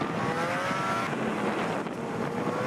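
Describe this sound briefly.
Snowmobile engine running hard as the sled ploughs through deep snow.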